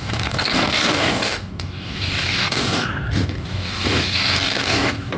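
Steel hand trowel scraping across the surface of freshly poured wet concrete in a few long strokes, the loudest about half a second in.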